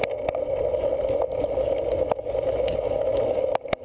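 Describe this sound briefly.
Steady rushing noise of a bicycle being ridden hard in a cyclocross race, wind on the microphone and tyre rumble, with scattered knocks and rattles over rough ground.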